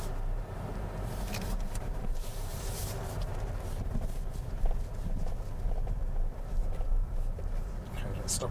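Inside a Mercedes-Benz car cabin while it drives: a steady low rumble of engine and road noise. A voice begins near the end.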